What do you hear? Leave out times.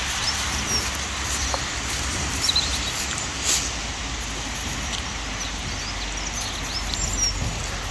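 Cocker spaniel moving about and sniffing in snow, making faint sounds over a steady low rumble.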